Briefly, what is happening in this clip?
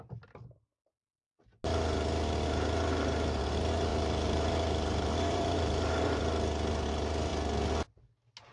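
Boards knocked and handled, a string of separate knocks and clatters.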